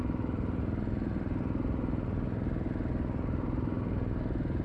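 Stock Predator 212 single-cylinder engine of a Coleman B200R mini bike running steadily at low speed.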